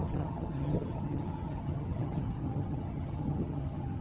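Steady rumble of a Kawasaki–CSR Sifang C151A metro train running, heard from inside the passenger car, with small irregular knocks from the wheels on the track.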